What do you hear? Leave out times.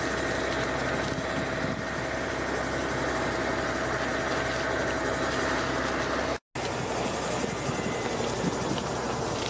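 Brush fire burning in dry scrub: a continuous loud crackling and rushing noise over a steady low hum.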